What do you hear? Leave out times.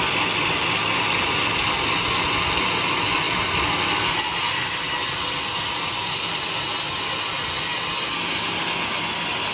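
Large band sawmill cutting lengthwise through a giant trembesi (rain tree) log.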